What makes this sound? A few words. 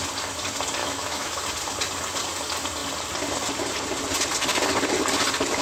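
cooking food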